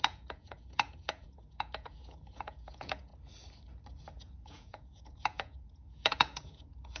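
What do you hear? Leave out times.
Metal handling clicks, taps and scrapes as the red mounting plate of a Feuling crankshaft runout tool is bolted and knob-tightened onto an aluminium Harley Evo engine case.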